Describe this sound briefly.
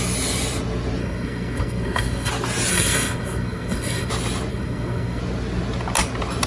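Low steady electrical hum with faint rubbing and handling noises.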